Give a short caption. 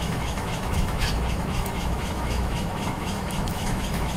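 Steady low hum and hiss of room noise.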